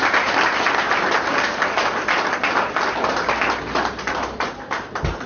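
Audience applauding, dense at first and thinning to scattered claps over the last couple of seconds.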